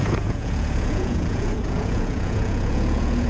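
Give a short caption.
Tractor engine running steadily while pushing snow with a front containment plow, its engine speed rising and falling.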